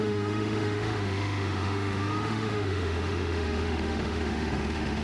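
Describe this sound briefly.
Tractor engine running steadily.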